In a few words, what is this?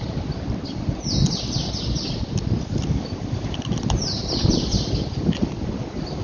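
animal call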